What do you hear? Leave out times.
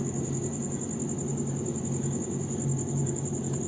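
Low steady hum of the cashew humidification machinery under a continuous high-pitched, finely pulsing trill.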